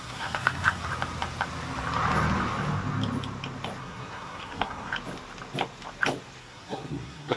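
A small palette knife stirring sticky screen-printing photo emulsion (sensitizer mixed into glue) in a plastic cup: wet scraping and light clicks. A low rumble swells to about two and a half seconds in and fades by the middle.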